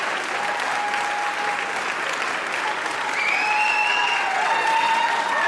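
Audience applauding, steady clapping with a few cheers rising over it and growing a little louder after the halfway point.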